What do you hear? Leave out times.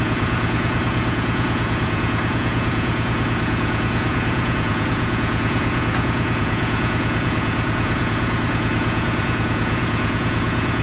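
Heavy diesel engine idling steadily at close range.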